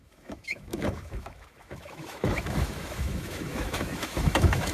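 Water splashing and churning as a large hooked halibut thrashes at the surface beside a small boat, with sharp knocks through it. The splashing starts suddenly about two and a half seconds in and stays loud.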